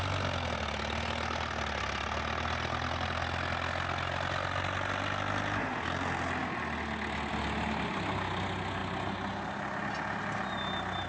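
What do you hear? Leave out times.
Preet 60 hp tractor's diesel engine running under load while pulling a kraha earth leveller through loose soil.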